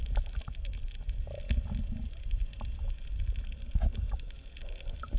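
Underwater gurgling and bubbling over a constant low rumble, with many scattered small clicks, heard through a diving camera's housing.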